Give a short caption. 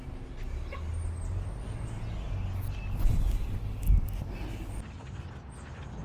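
Outdoor backyard ambience: faint high bird chirps over a low rumble.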